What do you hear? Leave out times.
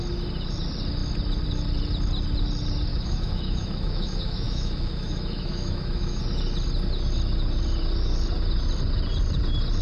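A steady high-pitched insect chorus pulsing regularly, over the low rumble of a slowly driving vehicle's engine and tyres.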